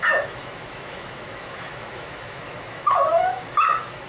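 A Pekingese giving short, high-pitched yips: one about a quarter second in, then two more close together about three seconds in.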